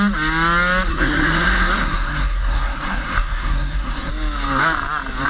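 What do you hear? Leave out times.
Rotax 256 twin-cylinder 250cc two-stroke superkart engine at racing speed, its pitch climbing in short ramps, dropping back and climbing again over and over as the kart accelerates out of corners and backs off into them. Heard from a helmet-mounted camera, with a steady low wind rumble beneath.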